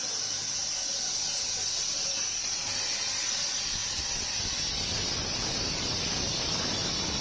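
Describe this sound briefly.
Plastic recycling pelletizing line running: a steady, loud, high-pitched hiss over a low machine hum.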